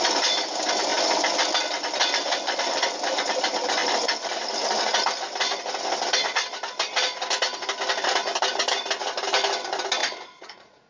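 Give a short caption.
Homemade pop can crusher running, its electric motor driving four solid wheels through a belt and a large 7-inch pulley, with a loud, steady rattling clatter while an uncrushed can is held against the wheels without feeding through.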